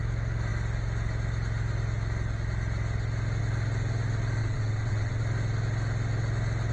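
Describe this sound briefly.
Triumph Bonneville T120's parallel-twin engine running steadily while cruising, with road and wind noise.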